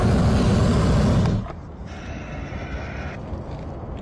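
Hot air balloon's propane burner firing overhead with a loud, steady roar, which stops abruptly about one and a half seconds in, leaving a much quieter low rumble.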